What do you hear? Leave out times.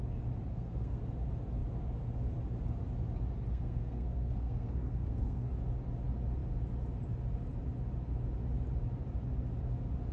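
Steady low rumble of road and engine noise heard inside a moving car.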